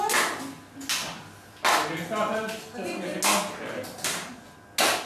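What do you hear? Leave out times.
Hands clapping out a clapping game.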